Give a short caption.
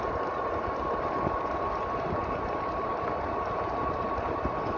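Riding noise from a pedal-assist e-bike at steady speed: wind buffeting the handlebar-mounted microphone and tyres on asphalt, with a steady high whine from the bike's electric motor.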